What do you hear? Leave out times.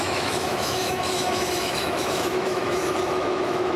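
Loud, steady sound of freight cars rolling past, steel wheels clattering on the rails, with a faint steady wheel squeal on the curve.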